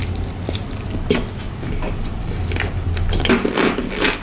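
Soft close-up eating sounds: a few wet mouth clicks and smacks from chewing, coming more often near the end, over a low steady hum.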